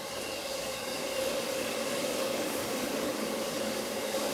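Electric train running along standard-gauge track: a steady running sound with a constant hum, growing a little louder over the first second or so, then holding.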